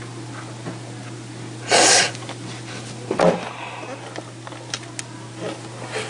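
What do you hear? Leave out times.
Handling noise close to the phone's microphone.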